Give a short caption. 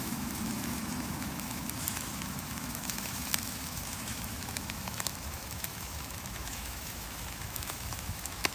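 Barbecue grill cooking chicken drumsticks and corn: a steady crackle and sizzle, with irregular sharp pops.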